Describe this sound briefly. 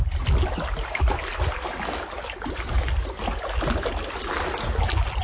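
Small waves lapping and trickling against shoreline rocks.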